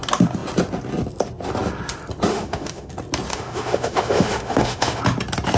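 Cardboard shipping box being pried and torn open by hand: paper and cardboard tearing and crinkling, with scattered taps and knocks as the box is handled, one sharper knock late on.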